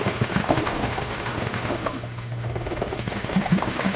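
Ducks bathing in a pond, beating their wings and dipping so the water splashes in a quick, continuous patter, easing off briefly in the middle and picking up again toward the end.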